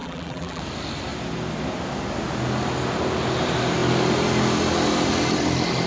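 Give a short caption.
Road traffic.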